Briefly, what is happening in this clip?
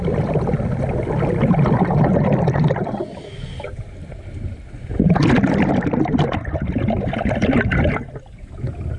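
Scuba diver breathing through a regulator underwater: a short hiss on each inhale.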